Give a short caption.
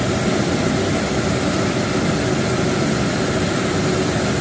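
Rice milling machine running steadily with grain pouring through it and out of its chute, an even loud hum and hiss. This is the first milling pass of steamed 1509 basmati rice.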